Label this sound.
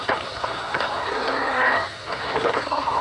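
chicken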